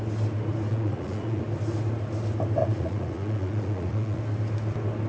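A silicone spatula stirring and scraping shredded chicken around a non-stick wok, giving soft scrapes every second or so, over a steady low hum.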